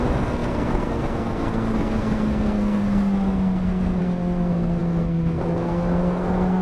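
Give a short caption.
Suzuki Hayabusa's inline-four engine with an aftermarket Racefit exhaust, heard from the rider's seat at highway speed.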